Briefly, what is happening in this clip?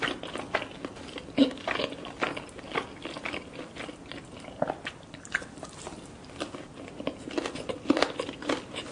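Close-up eating sounds of a person chewing and biting naan and chicken, with irregular small crunches and mouth clicks, several loud ones scattered through.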